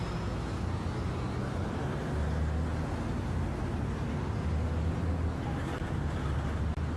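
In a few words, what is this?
traffic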